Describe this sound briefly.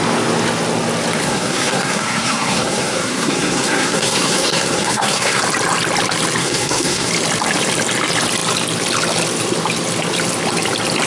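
Water from a garden hose trickling and splashing steadily into a muddy puddle. A few short, sharp sounds stand out.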